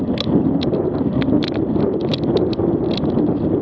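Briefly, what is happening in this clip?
Mountain bike riding over a rough dirt and gravel track: a steady rumble of knobbly tyres with constant small clicks and rattles from the bike and loose stones, and wind on the microphone.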